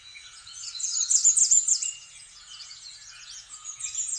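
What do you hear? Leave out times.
Birds singing and chirping.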